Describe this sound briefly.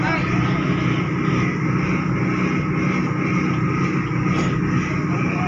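The OceanJet 5 fast ferry's diesel engines running at the berth, a steady drone at an even level, while the ship gives off heavy dark exhaust smoke.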